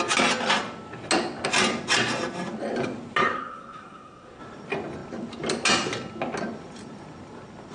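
A sheet-metal panel clattering and scraping as it is repositioned in a steel bench vise, with the vise handle being worked. A sharp metallic knock about three and a half seconds in leaves a short ringing tone, and another knock comes near six seconds.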